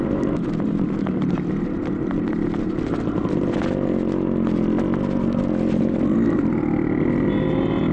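Yamaha RX100's single-cylinder two-stroke engine running on the move through a custom expansion-chamber exhaust, its note wavering up and down a little with the throttle.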